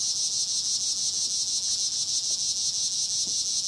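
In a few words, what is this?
insect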